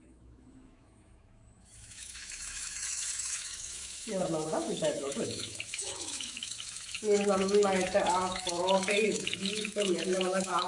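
Banana-leaf-wrapped kizhi parcels sizzling on a hot greased tawa, a steady hiss that starts about one and a half seconds in.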